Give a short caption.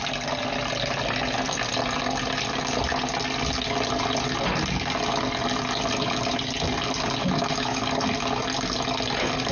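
Kitchen tap running into a metal pot of raw chicken pieces in the sink, splashing unevenly as hands rub and rinse the chicken.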